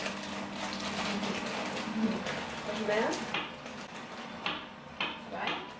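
Plastic food packet crinkling and rustling as it is handled and opened, with small clatters of kitchenware. A dense crackle for the first few seconds gives way to a few separate sharp crinkles near the end.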